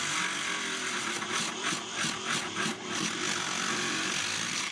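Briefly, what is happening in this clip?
Small electric grinder cutting into a minivan's sheet-metal floor to lengthen the seat bolt holes, a steady loud grinding with stretches of rough chattering.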